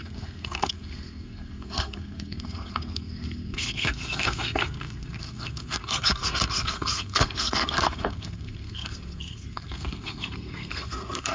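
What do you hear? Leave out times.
Large knife cutting and scoring raw whole chickens on a steel tray: scraping and crunching of the blade through skin, flesh and bone, with sharp knocks at irregular intervals.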